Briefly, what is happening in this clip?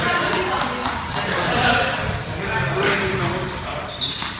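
Light thuds and knocks of juggling balls being caught and hitting the floor, a few sharp ones standing out, with faint voices underneath.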